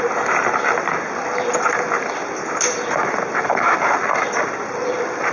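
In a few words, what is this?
toy handling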